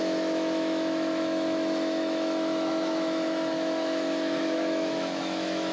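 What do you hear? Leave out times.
Compressed-air spray gun hissing as it sprays thinned wood stain, over the steady hum of the air compressor that feeds it. The sound switches on just before and holds steady.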